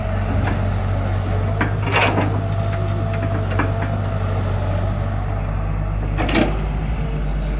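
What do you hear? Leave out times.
Caterpillar E120B excavator's diesel engine running steadily under working load as it digs and swings sand, with a faint whine coming and going and an occasional sharp clank from the bucket and linkage.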